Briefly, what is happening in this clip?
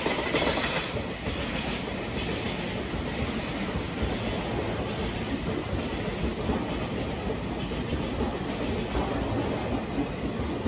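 Freight train of tank wagons passing behind a blue electric locomotive, wheels clattering steadily over rail joints.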